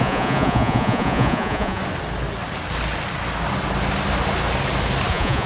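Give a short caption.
Hummer H1 fording a creek: its engine runs steadily while water rushes and splashes around the wheels.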